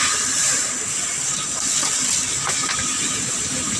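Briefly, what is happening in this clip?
Wood fire burning in a clay chulha under a kadai of heating water: a steady hiss with scattered sharp crackles and clicks.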